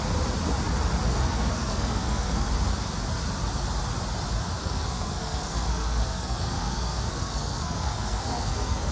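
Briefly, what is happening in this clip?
Steady outdoor background noise: an even hiss with a low rumble underneath, changing abruptly at a few edit cuts.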